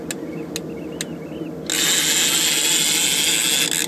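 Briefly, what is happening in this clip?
Fishing reel under load from a hooked coalfish.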